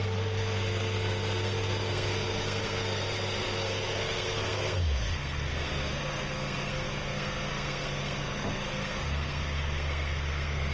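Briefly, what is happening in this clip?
Wood-Mizer LT40 portable band sawmill's engine idling.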